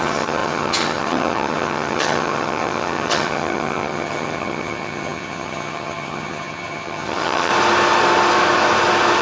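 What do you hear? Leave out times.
Metal lathe running while a high-speed-steel parting tool cuts into a spinning steel bar.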